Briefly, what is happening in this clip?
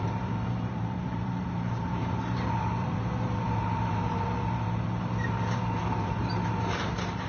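Hydraulic excavator's diesel engine running steadily, with a steady high whine over it, while it knocks down a building's front canopy.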